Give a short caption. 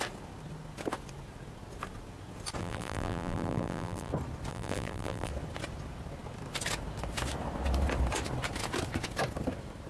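Pallet-wood boards being handled and set down: irregular knocks and clatters of wood on wood.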